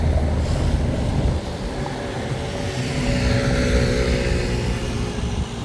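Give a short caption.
Road traffic: motor vehicles running past.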